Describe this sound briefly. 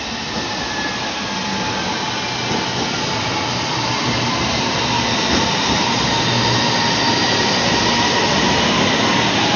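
Rapid KL LRT train running in alongside the platform.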